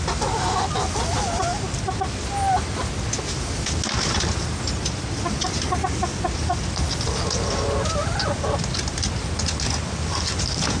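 Barred Rock and Australorp hens clucking in short runs of notes, with scattered clicks and one sharp knock about three and a half seconds in.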